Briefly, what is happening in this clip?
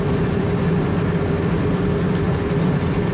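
Caterpillar 140M3 motor grader on the move over an icy road: a constant loud rumble of its engine and running gear with a rattling clatter over it and a steady low hum.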